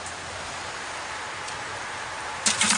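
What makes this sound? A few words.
river water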